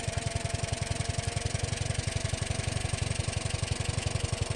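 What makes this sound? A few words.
forklift engine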